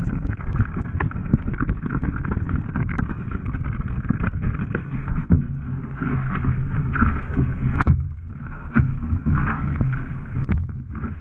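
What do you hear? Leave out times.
Surfski paddled hard through open sea.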